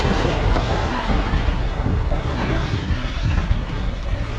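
Small waves washing and foaming over jetty rocks, with wind buffeting the microphone in a steady low rumble.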